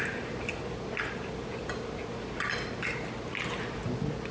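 People chewing food with wet mouth sounds, and a few sharp smacks spread through the stretch.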